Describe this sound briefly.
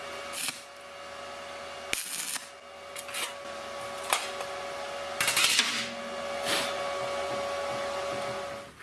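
A few clicks and knocks.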